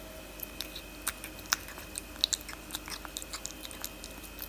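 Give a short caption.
Tabby cat chewing and crunching dry kibble mixed with wet chicken-and-tuna cat food, with irregular sharp crunches and clicks over a faint steady background hum.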